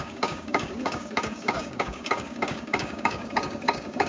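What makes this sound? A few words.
stationary engine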